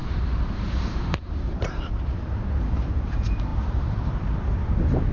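Steady low outdoor rumble of wind and street noise on the phone's microphone, with handling noise as the camera is carried. One sharp click about a second in.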